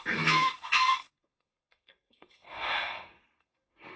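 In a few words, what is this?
chicken, breathing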